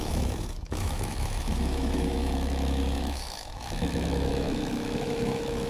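Electric fillet knife running as its blades saw along a sucker fish fillet, a steady motor buzz with a couple of brief dips.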